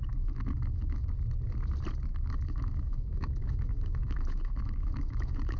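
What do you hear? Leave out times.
Chevy Colorado ZR2 pickup driving on a gravel dirt road, heard from inside the cab: a loud, steady low rumble of tyres and drivetrain, with scattered small ticks and rattles from the gravel.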